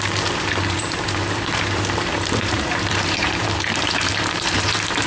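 Breadcrumb-coated rice and cheese macaroni balls deep-frying in hot oil in a kadai: a steady sizzle full of small crackling pops, while a wire skimmer turns the balls in the oil.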